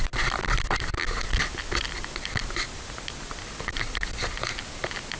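Handling noise on a handheld action camera's microphone: a loud, steady rumble with irregular knocks and rubbing as the camera is moved and turned around.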